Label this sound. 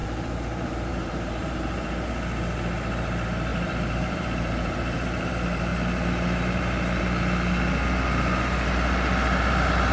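vehicle engine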